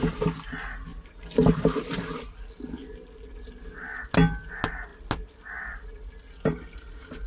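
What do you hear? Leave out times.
Wooden spoon stirring and scraping potatoes and masala around an aluminium pot as they fry with a little water, with a wet sizzling.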